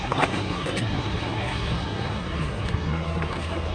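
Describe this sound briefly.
Steady rush of flowing creek water, with a few faint ticks and taps.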